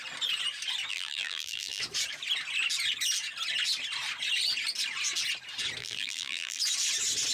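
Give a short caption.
A large flock of budgerigars chattering and warbling continuously, a busy, high-pitched mix of many overlapping calls.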